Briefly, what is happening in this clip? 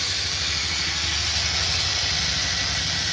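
Handheld angle grinder with an abrasive cut-off disc cutting through iron angle bar.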